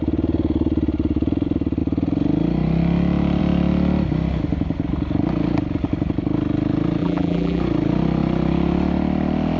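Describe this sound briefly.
Motocross dirt bike engine running hard while ridden, the revs climbing and dropping again and again as the rider opens and shuts the throttle.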